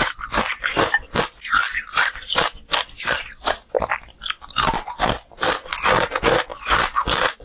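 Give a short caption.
Ice cubes dusted with green powder being bitten and chewed, miked close to the mouth.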